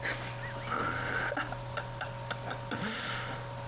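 A run of about six sharp clicks a few tenths of a second apart, from clicking at a computer, over a steady electrical hum. Near the end comes a short breathy exhale through the nose.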